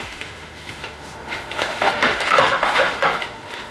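Wrapped globe bulbs of a vanity light strip rustling in their packaging and clinking together as they are lifted out of a cardboard box. The clicks bunch up and are loudest in the second half.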